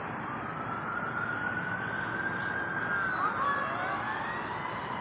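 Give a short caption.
Emergency vehicle siren wailing.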